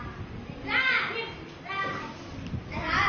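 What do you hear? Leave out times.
Young children's voices.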